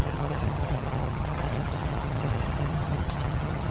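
Wind buffeting the microphone: a steady low rumble with an even hiss above it and no distinct events.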